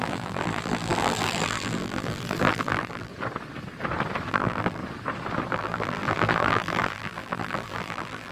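A car in motion heard from inside the cabin: steady road and engine noise with gusty wind crackling and buffeting over the microphone, rising and falling throughout.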